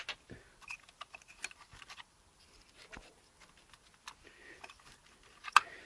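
Light scattered clicks and rattles of hands handling plastic electrical connectors on a Mercedes M272 V6 engine, with one sharp, louder click about five and a half seconds in.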